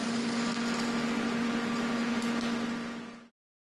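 TIG welding arc on steel plate laying a tack on a T-joint without filler wire, a steady buzzing hum. It cuts off suddenly near the end.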